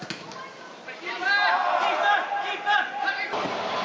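Distant voices shouting across a football pitch, starting about a second in after a single sharp knock. Near the end the sound changes abruptly to a steady outdoor rush.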